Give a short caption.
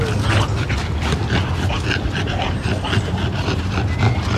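A playing dog panting in short breathy bursts.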